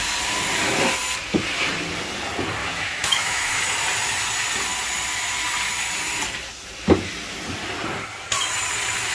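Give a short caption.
Carpet extraction cleaner's wand sucking across carpet: a loud steady hiss of suction with a steady whine, which drops away briefly several times between strokes.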